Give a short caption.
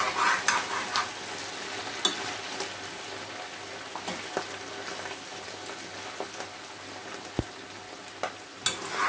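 Potatoes and chanterelle mushrooms sizzling as they fry in a frying pan.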